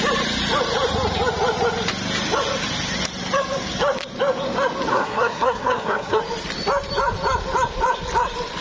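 A dog yapping in quick runs of short, pitched yelps, about four or five a second, with brief breaks between the runs.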